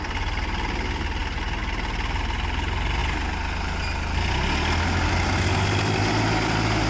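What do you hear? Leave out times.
Diesel tractor engines running as a Swaraj 744 FE and a stuck Massey Ferguson work against a tow rope through mud.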